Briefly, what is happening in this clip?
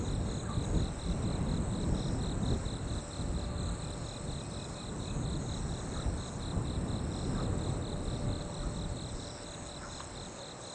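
Night chorus of crickets: a steady, rapidly pulsing high trill.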